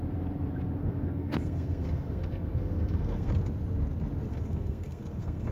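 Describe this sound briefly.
Vehicle engine running with a steady low road rumble, with a few short knocks.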